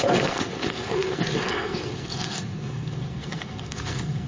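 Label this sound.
digging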